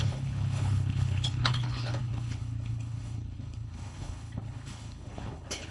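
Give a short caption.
Dishes and utensils clinking and clattering now and then over a steady low hum.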